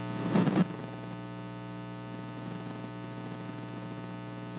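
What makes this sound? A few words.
mains hum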